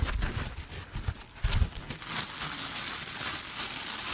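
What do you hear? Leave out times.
Dry foam massage sponges squeezed and rubbed close to the microphone: a continuous scratchy, crackly rustle with a few soft thumps of handling and short pauses between squeezes.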